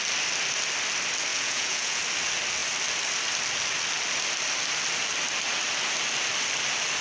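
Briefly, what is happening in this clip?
Heavy rain falling in a steady, dense hiss.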